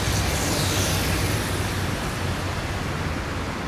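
Steady street ambience: a broad hiss of distant traffic with a low rumble underneath.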